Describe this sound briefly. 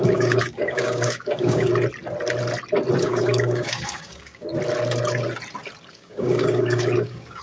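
Electrolux LAC 12 top-loading washing machine agitating: the agitator motor hums in alternating strokes as the water and clothes slosh in the tub.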